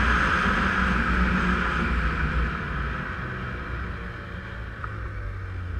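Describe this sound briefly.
Snowmobile running steadily at speed, its engine note and track noise loud and even.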